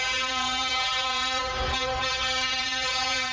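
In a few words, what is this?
air horn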